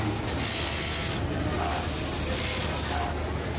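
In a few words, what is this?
overlock machine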